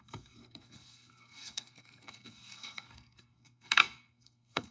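Trading cards and wrapped packs being handled on a table: soft clicks and light rustles, with one short, loud rustle about four seconds in as a hand takes up the next pack.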